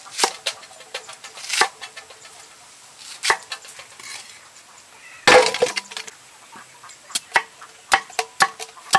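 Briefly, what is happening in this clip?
Chunks of cut vegetable dropping into an aluminium pot, knocking and clinking against the metal. There are a few loud clunks that ring briefly, with runs of quick, lighter clicks between them.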